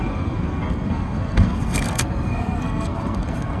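Steady outdoor hum of road traffic, with a few short clicks near the middle.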